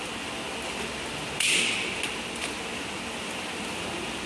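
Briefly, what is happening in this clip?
Plastic panels of a collapsible chicken transport crate snapping into place: a few sharp clicks.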